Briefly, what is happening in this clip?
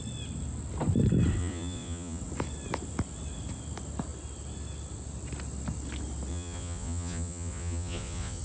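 Insects chirping: a steady high-pitched drone with pulsing bursts above it and short repeated chirps.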